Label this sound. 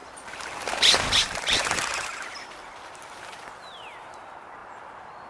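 quail wings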